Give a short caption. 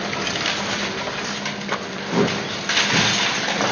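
Atlas Copco CC 1700 hydraulic combi cutter crushing reinforced concrete: irregular cracking and crunching of concrete, with clinking of falling debris, over a steady low machine hum.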